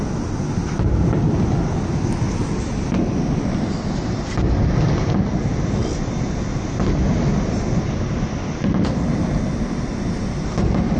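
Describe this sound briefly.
Aerial fireworks shells bursting in a steady barrage.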